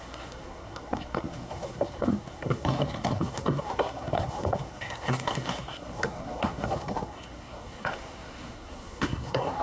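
A screwdriver backing screws out of the rubber feet of a small sheet-metal power-supply box, with irregular clicks, taps and knocks from the tool and from handling the box. The knocks are thickest in the first half.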